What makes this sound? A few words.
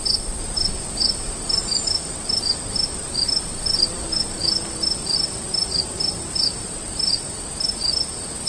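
cricket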